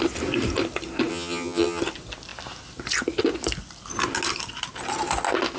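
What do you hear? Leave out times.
Close-miked chewing of a baked clay pot.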